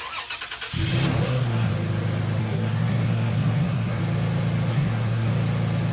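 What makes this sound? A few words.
truck engine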